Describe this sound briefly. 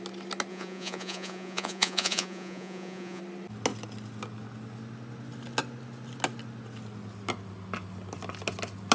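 A plastic dough scraper clicking and scraping against a plastic tub as sticky dough is folded and rounded, over a steady hum.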